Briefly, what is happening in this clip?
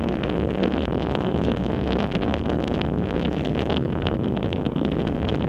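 Steady wind rush and tyre noise from a road bicycle coasting downhill at about 27 mph on coarse, worn asphalt, with a fine rapid crackle from the tyres on the rough surface.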